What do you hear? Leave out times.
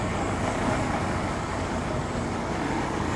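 Diesel semi tractor engine running steadily at low speed while maneuvering.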